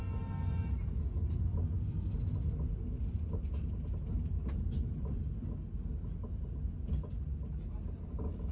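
Express train running: the steady low rumble of a moving passenger coach, with scattered sharp clacks and rattles.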